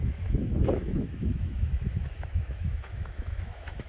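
Wind buffeting the microphone outdoors: an uneven low rumble that rises and falls.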